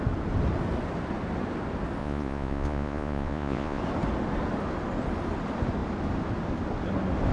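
Steady wind rumble on the microphone with a rush of moving water beneath it.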